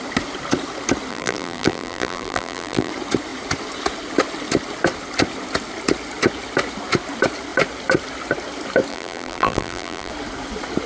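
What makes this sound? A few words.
mortar and pestle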